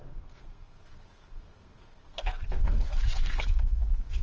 Soundscapes > Nature
Water Sounds, Koh Rong, Cambodia (May 7, 2019)
Field recording of gentle water sounds on the island of Koh Rong, Cambodia. Calm and peaceful ambiance.
peaceful, Rong, nature, Koh, ambient, calm, water, Cambodia